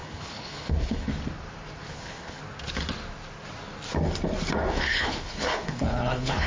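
Hammer blows knocking steel bearing races out of a Honda Civic rear wheel hub, metal-on-metal strikes with a short ring: a single blow just over half a second in, then two quick runs of several blows in the second half.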